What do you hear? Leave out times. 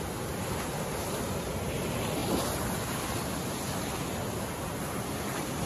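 Heavy floodwater rushing out through a reservoir's fully opened sluice gates, a steady dense churning of turbulent water that swells louder a few times. The current is very strong.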